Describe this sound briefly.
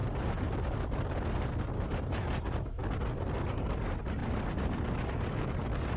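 Wind rushing over the microphone of a motorcycle riding along at speed, a steady loud roar with no breaks.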